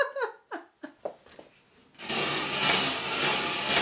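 A small wire bingo cage being cranked round, its balls tumbling and rattling against the wire. The rattling starts about two seconds in and keeps on steadily, after a brief voice sound and a few light clicks at the start.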